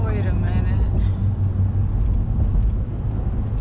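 Steady low rumble of engine and road noise inside a car's cabin at highway speed. A short voice-like sound comes in the first second.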